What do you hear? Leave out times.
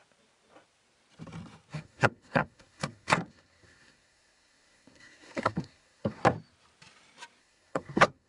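Wooden hive frames and boards being lifted, set down and scraped inside a wooden beehive: irregular wood-on-wood knocks and rubbing.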